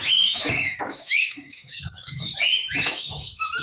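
Small caged finches giving short squeaky chirps several times, with the light knocks and flutter of a bird hopping about the perch and wire cage.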